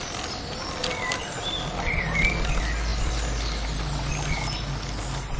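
Small birds chirping in a garden, with a low steady hum joining about one and a half seconds in as the battery-powered 16mm-scale model diesel locomotives run slowly along the track pushing their hoppers. A short click at the very start.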